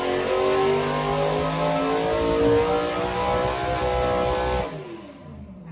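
Supercharged small-block V8 on an engine dyno, held at high revs under load, with the pitch creeping up and then sagging. About five seconds in the throttle comes off: the sound drops sharply and the revs fall away.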